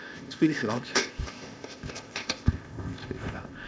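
A man's voice says a single word, then pauses, with a sharp click about a second in and a few faint ticks over low room noise.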